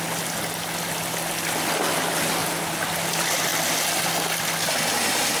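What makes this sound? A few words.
waves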